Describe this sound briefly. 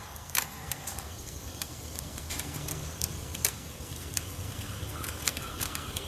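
1/8-inch hardware cloth (wire mesh) being curled and rolled by hand, its wires clicking and crinkling in scattered sharp ticks.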